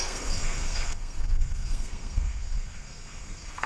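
Hawk Helium mini climbing sticks knocking against each other and the metal tree stand as they are handled: a sharp metallic clink at the start and a lighter click near the end. Underneath there is a low rumble and a cricket chirping about twice a second.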